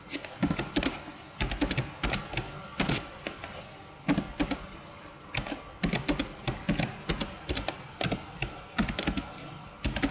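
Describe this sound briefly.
Computer keyboard being typed on, keys clicking in quick irregular runs with short pauses between them.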